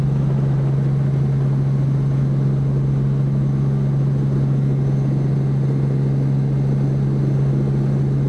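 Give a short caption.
Robinson R44 helicopter running, its engine and rotor making a loud, steady drone.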